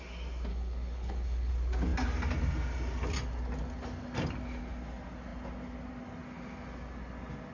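Inside a 255-series limited express train car: a steady low rumble with a few sharp clicks and knocks, the loudest about two seconds in and others near three and a half and four and a half seconds. A steady hum comes in about two seconds in, and the sound cuts off abruptly near the end.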